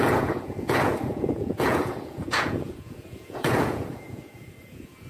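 Hammer blows at the foot of a satellite dish mount on a sheet-metal roof: five sharp strikes about a second apart, each with a short ring, the last about three and a half seconds in.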